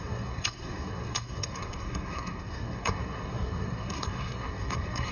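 Sharp small clicks from the doors of a diecast toy Mercedes-Benz Sprinter van being snapped shut: three distinct clicks within the first three seconds. Fainter ticks follow as the toy is handled.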